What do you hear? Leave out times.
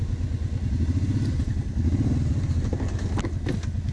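ATV engine running under load as the quad is ridden along a muddy trail. The throttle rises and falls in several swells, with a few short clatters as it goes over bumps.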